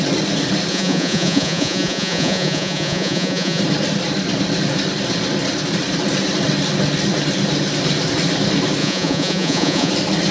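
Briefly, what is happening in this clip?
Homemade magnet-driven flywheel machine running steadily, its small electric motor turning the crankshaft and heavy flywheel discs with a steady mechanical hum.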